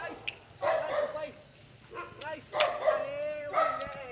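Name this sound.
dog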